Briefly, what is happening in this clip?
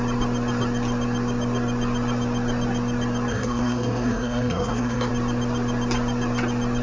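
Steady low electrical mains hum with faint background hiss.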